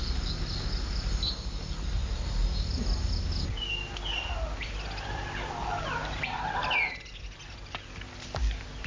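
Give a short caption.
Birds chirping and calling in short, quick notes over a steady low rumble of outdoor ambience.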